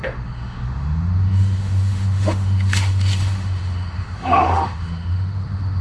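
Outdoor night sound: a steady high insect-like drone, a few short animal calls, and a low steady hum that swells in about half a second in and holds. Two sharp clicks come near the middle.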